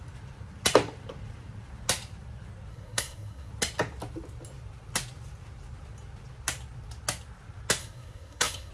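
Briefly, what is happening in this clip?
A machete chopping into the husk of a hand-held young coconut.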